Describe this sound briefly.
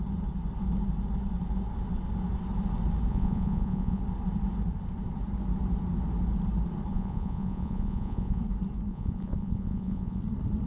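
Steady wind rush on a bike-mounted camera's microphone, with low rumble from the tyres rolling on tarmac as the bicycle moves along at speed.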